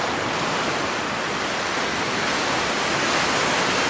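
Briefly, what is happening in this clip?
Lake Superior waves breaking and washing over a flat rocky shore: a steady rush of surf that swells and eases.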